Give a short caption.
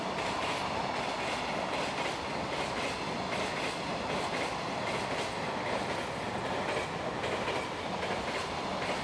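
Long container freight train running fast over rail joints on concrete slab track on a viaduct, with a steady clickety-clack of wheelsets over the joints.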